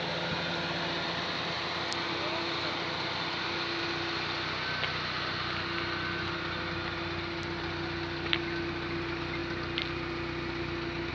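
1989 Chrysler LeBaron GTC's turbocharged 2.2-litre four-cylinder idling steadily, with a few faint clicks here and there.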